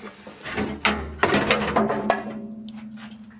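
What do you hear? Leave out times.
Classic Mini's steel fuel tank being wiggled out through the boot opening: metal scraping and knocking against the bodywork.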